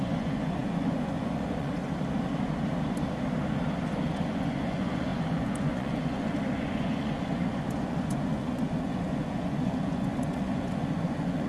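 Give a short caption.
Steady low rumble of idling vehicle engines, even and unchanging throughout.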